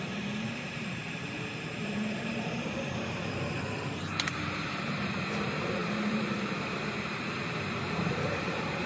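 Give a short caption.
Steady, even hiss-like background noise.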